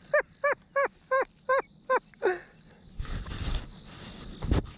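Geese honking: about six short calls in quick succession, then a fainter one. Rustling follows, and a single loud knock comes near the end.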